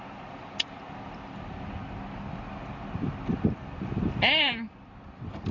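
Steady background noise inside a parked car, with a sharp click about half a second in and a short hummed vocal sound a few seconds later. Near the end a car door latch clicks as the passenger door is opened.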